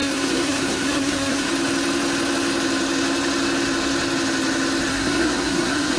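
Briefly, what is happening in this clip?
Audi A6 Allroad's 3.2 FSI V6 (AUK) petrol engine running steadily, heard from under the car.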